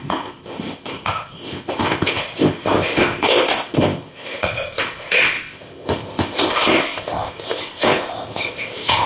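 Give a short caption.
Cardboard cookie box being opened by hand: an irregular run of crackles, rips and taps as the paperboard flaps are pried and torn open.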